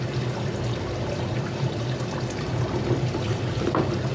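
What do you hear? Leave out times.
Steady faint trickling, water-like background with a low hum. It is broken by a few sharp taps as a bowl of water and a brush are handled on a concrete surface.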